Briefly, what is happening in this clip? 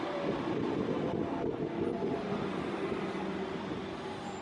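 London Underground 1992 Stock train pulling into the platform and slowing.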